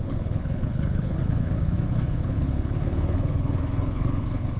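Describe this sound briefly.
Yamaha R15M's single-cylinder engine running steadily while riding at an even pace.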